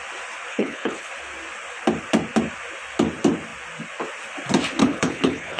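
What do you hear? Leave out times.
Repeated sharp hammer taps on the lead posts and cover of a tubular battery being assembled. They come in quick runs of several strikes with short pauses between.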